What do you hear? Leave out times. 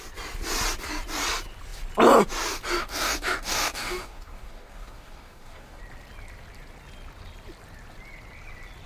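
A wounded man gasping and crying out in anguish: ragged breaths.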